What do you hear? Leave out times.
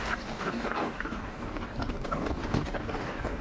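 Enduro mountain bike descending a dry, stony trail: steady tyre noise over loose dirt and stones with constant rattling and knocks from the bike.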